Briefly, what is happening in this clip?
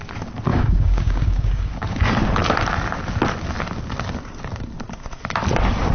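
Hands crushing and crumbling chunks of reformed gym chalk, a dry crunching and crackling with a patter of falling powder and crumbs. It comes in several louder surges.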